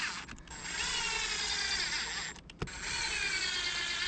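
Ryobi ONE+ cordless drill/driver driving screws into a roof vent's mounting flange, running in whining bursts of about two seconds with short pauses between, the pitch sagging a little as each screw draws tight.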